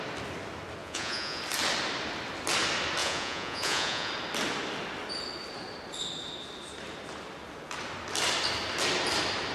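Indoor hockey in play: sticks striking the ball and the ball knocking against the side boards. About a dozen irregular sharp knocks, each ringing on in the hall, with a quieter stretch in the middle.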